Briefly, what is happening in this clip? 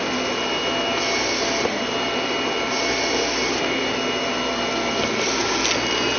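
Shark upright vacuum cleaner running steadily while pushed over carpet, a constant rushing hum with a steady whine in it. A few sharp ticks are scattered through it.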